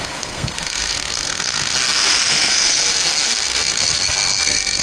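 Fishing reel clicking rapidly and steadily while a hooked carp is being played; the sound swells about a second in.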